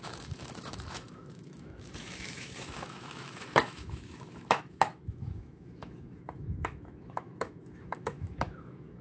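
Plastic shrink-wrap on a DVD case crinkling as fingers tear and peel it. This is followed by a run of sharp, irregular clicks and taps of fingers picking at the wrap and seal label on the hard plastic case.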